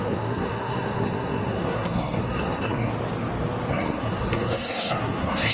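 Songbird nestlings calling from the nest: short high chirps about once a second starting about two seconds in, then two louder, harsher begging bursts near the end. A thin steady high whine runs underneath.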